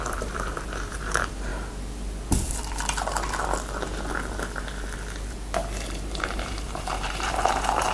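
Hot water poured from a kettle into camping mugs one after another, a faint trickle, with a short knock about two and a half seconds in.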